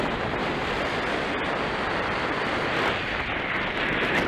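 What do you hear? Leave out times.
Airflow rushing over the microphone of a camera riding on a 1/8-scale Nemere glider in flight.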